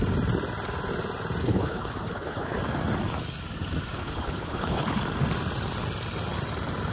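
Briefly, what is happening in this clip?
A small engine runs continuously under a ridden vehicle.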